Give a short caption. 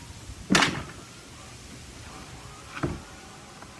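Scattered knocks and clatters of a plywood sheet and an aluminium guide rail being handled on a wooden workbench, about six in all.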